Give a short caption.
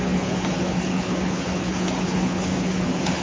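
Steady loud rushing roar with a constant low hum from a large commercial gas burner firing under a stockpot. A few faint clicks of the steel ladle against the pot are heard.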